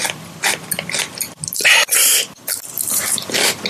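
Close-miked chewing with the lips closed: a run of soft wet mouth clicks. About two seconds in comes a loud burst of noise lasting about half a second.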